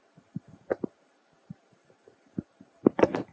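Scattered soft taps and rustles from a baby macaque moving on a stone ledge and picking up a piece of fruit, with a louder cluster of handling sounds about two and a half seconds in.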